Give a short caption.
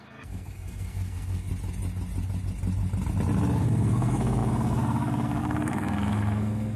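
A car engine running and accelerating.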